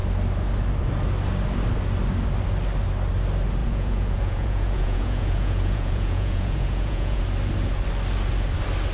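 Steady rushing of water and spray with wind buffeting the microphone, over the low, even hum of an inflatable boat's outboard motor running.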